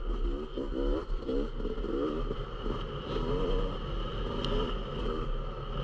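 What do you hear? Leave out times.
Yamaha YZ 250 dirt bike engine running hard on a motocross track, revs rising and falling over and over as the throttle is opened and closed.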